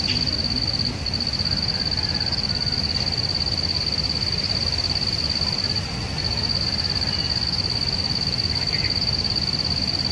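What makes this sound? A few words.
insects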